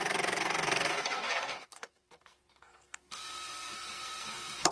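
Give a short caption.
Machine tools cutting brass: lathe and gear-cutting spindles running in several short passages, each a steady whine at its own pitch, broken by brief quiet gaps where the clips change.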